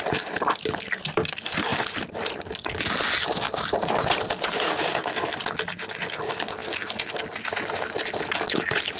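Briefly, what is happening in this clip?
Close-miked eating of spicy marinated raw crab (yangnyeom gejang) with fried rice: wet chewing and sucking at the crab pieces, with a dense run of small crackles and clicks throughout.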